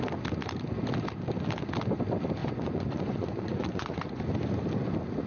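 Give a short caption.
Wind rushing over a phone microphone moving along a road: a steady low rumble with scattered small clicks and knocks.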